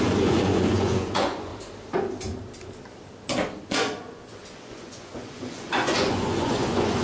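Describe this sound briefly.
Elevator car doors sliding and clunking shut, with several sharp clicks and knocks.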